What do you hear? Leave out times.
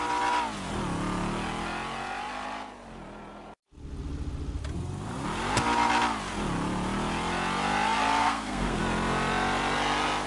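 Sports car engine revving, its pitch climbing and falling back several times.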